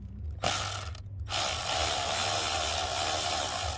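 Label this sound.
power ratchet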